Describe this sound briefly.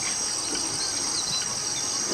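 Rainforest ambience.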